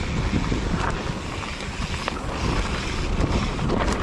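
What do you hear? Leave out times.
Wind buffeting the microphone as a mountain bike rolls fast down a dirt singletrack, with a steady low rumble from the tyres and scattered clicks and rattles from the bike over bumps.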